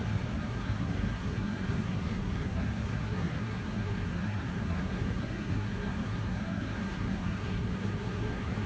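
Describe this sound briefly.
New Holland combine harvester running under load while it harvests soybeans, heard from inside the cab. It is a steady low drone of engine and threshing machinery, with a faint steady whine above it.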